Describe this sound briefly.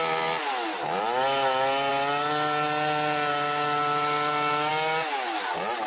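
Husqvarna L77 two-stroke chainsaw with an expansion-chamber exhaust pipe, running at full throttle through a large log. Its pitch dips and recovers several times as the chain bites into the wood.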